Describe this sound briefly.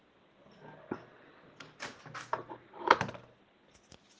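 Scattered clicks and knocks from objects being handled.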